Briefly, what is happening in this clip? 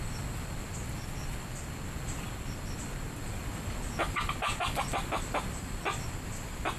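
Red junglefowl rooster clucking in short, sharp notes.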